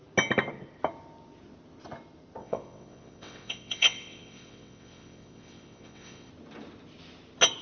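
Metal clinks and knocks from fitting the belt and fan drive sheave back onto a tractor engine: a cluster of knocks about half a second in, a pair of ringing clinks around four seconds, and one loudest ringing clink near the end.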